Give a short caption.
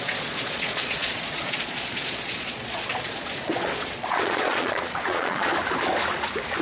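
Thin waterfall spattering down a rock face: a steady hiss of falling water and drops, much like rain.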